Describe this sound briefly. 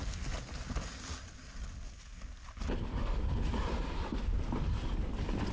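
A mountain bike descending a steep, rocky trail: tyres rumbling and knocking over stones and roots, frame and chain clattering, with rushing air on the action camera's microphone.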